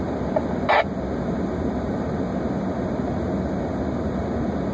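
Steady running noise inside a parked emergency vehicle, with one short, sharp chirp about a second in and a fainter one just before it.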